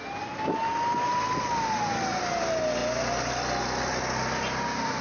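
Fire engine siren wailing, its pitch slowly rising and falling, over steady traffic and engine noise. A short sharp knock sounds less than a second in.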